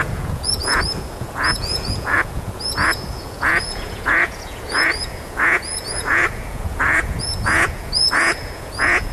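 A hen duck quacking over and over at a steady pace, about three quacks every two seconds, as a dog swims close to her ducklings: alarm calls from a mother guarding her brood. High, short chirps repeat above the quacks.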